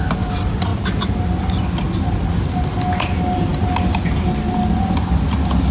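Scattered small plastic clicks and knocks as the head of a pan-tilt security camera is turned and tilted by hand, one sharper click about two and a half seconds in, over a steady low background hum.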